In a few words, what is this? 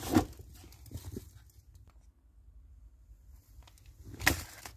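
paper sheet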